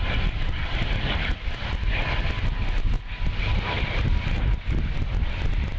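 Wind buffeting the microphone in gusts, over a steady distant engine drone.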